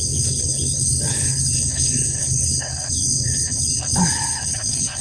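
Steady high-pitched insect chorus over a low steady hum, with two short faint sounds, one about a second in and one about three and a half seconds in.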